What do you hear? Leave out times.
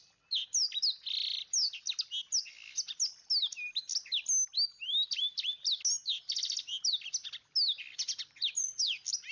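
A small songbird singing loud, long bouts of rapid, high chirps and trills.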